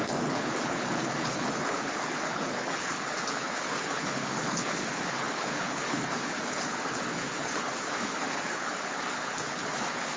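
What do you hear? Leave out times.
Steady rain falling.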